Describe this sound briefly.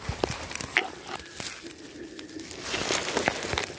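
Footsteps through tall grass and dry weeds, with rustling and crackling of stalks close to the microphone.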